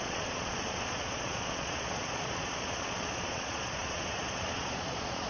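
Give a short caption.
Steady, even hiss with a bright high band and no distinct events; no cat calls are heard.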